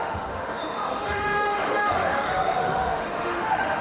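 Basketball being dribbled on a parquet court, a few thuds of the ball against the floor over the steady din of an indoor sports hall, as the ball handler runs down the clock before the last shot of the quarter.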